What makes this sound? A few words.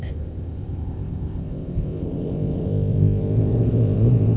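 car engine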